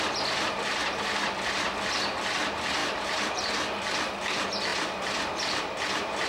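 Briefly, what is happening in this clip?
Potter's wheel spinning with a quick, regular swishing rhythm as wet hands rub and shape the rim of a clay jar turning on it, over a low steady hum.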